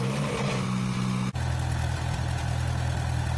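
Small farm tractor's engine running steadily. About one and a half seconds in there is a sudden break, after which it continues at a lower, steady idle.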